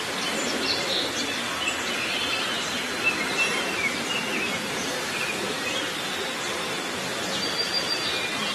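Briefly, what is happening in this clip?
Small birds chirping and singing over a quiet outdoor background.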